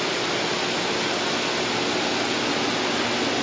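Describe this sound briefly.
Steady, even hiss with a faint constant hum underneath, like ventilation or fan noise. No engine running is heard.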